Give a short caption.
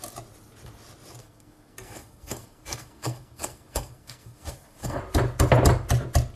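Wire whisk beating softened butter and cane sugar in a glass bowl, the tines scraping and knocking against the glass.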